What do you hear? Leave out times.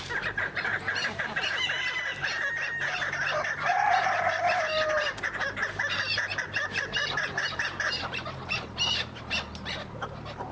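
Chickens clucking and calling.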